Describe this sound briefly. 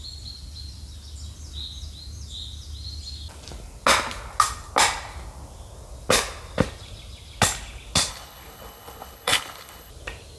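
Dry dead pine wood being handled: a series of sharp, irregular cracks and knocks.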